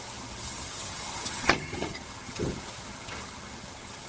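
Slices of back bacon sizzling on a hot gas grill, a steady hiss, with a single sharp click a little over one and a half seconds in.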